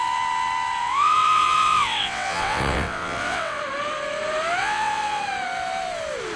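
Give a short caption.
Onboard sound of a stock Tyrant 180 FPV racing quadcopter on a 4S battery: its brushless motors and DAL 4-inch three-blade propellers whine.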